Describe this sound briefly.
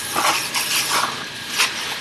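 Rustling and crinkling of plastic packaging and cardboard as items are unpacked, with scattered sharp clicks and knocks.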